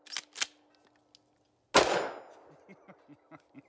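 PAS-12 pump-action shotgun: two quick metallic clacks as the pump is worked, then a single loud shot fired from the hip about two seconds in, the blast dying away over about a second. A run of short, soft pulses follows, about four a second.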